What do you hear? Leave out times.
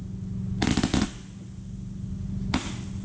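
Consumer firework cake firing its shots upward: sharp bangs in irregular groups of one to several, about five groups, over a steady low hum.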